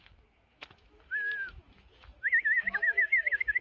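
A sharp click, then a high whistle: a short steady note followed by a longer warbling trill that wavers quickly up and down.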